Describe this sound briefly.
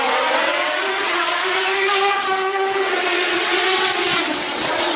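Suzuki-engined Fiat 126 race car driven flat out through a slalom, its engine revving high and dropping again and again as it brakes and accelerates between the cones.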